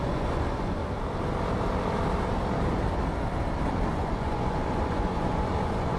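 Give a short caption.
Motorcycle cruising at road speed in strong wind: a loud, steady rush of wind buffeting the microphone, with a faint engine tone underneath that shifts in pitch a few times.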